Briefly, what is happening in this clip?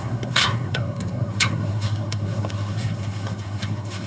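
Hand ratchet wrench clicking in a fast, even run as a fastener on a car's exhaust heat shield is tightened.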